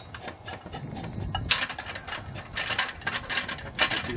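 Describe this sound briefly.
Stainless-steel screw honey press being handled and assembled: irregular metallic clicks, clanks and rattles as its pressing head and threaded screw are fitted into place.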